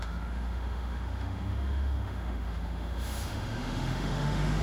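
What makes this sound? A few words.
garbage truck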